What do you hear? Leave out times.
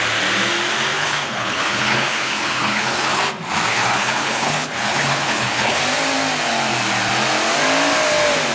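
Supercharged modified pulling tractor running at full throttle under load as it drags the sled, its engine pitch rising and falling.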